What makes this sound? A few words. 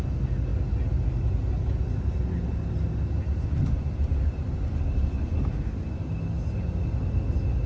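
bus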